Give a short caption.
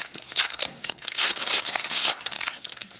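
A 2012 Topps Gypsy Queen baseball card pack's wrapper being torn open and crinkled by hand.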